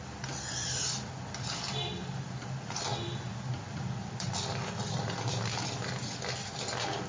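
Metal spoon stirring and scraping around an iron kadhai of boiling sugar syrup, with the syrup bubbling and sizzling; a louder scrape comes about half a second in. The sugar and water are being cooked down to a one-string syrup.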